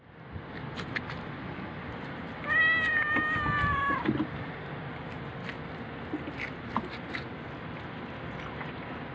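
Orange-and-white domestic cat giving one long meow about two and a half seconds in, falling slightly in pitch at the end, over a steady background hiss.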